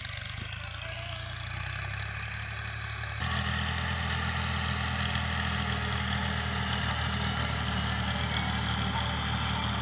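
Fiat 480 tractor's three-cylinder diesel engine running steadily while pulling a field implement; it gets louder about three and a half seconds in.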